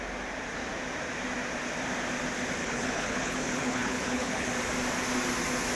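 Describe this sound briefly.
Madrid Metro Line 1 train pulling into the station and rolling past along the platform: a steady rushing rumble with a low steady hum, growing slightly louder as it comes alongside.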